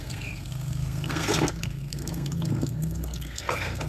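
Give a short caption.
Tap water running in a steady stream, splashing into a plastic basket and over muddy toy vehicles rinsed by hand, with a few short knocks as the toys are handled.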